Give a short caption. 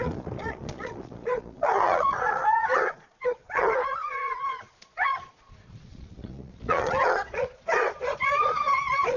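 Hunting hounds, a Slovenský kopov among them, baying over and over in drawn-out, pitched calls, sometimes overlapping, with short breaks between runs: hounds giving tongue as they work through scrub in training.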